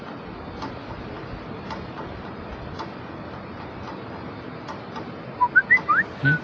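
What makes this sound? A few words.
clock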